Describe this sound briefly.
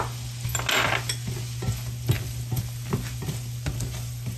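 Silicone spatula stirring chopped red onion in butter and garlic in a nonstick frying pan: scattered scrapes and light knocks against the pan.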